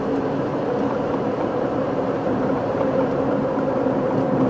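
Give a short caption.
Car cabin noise while driving: a steady engine hum under road and tyre rumble, slowly getting louder.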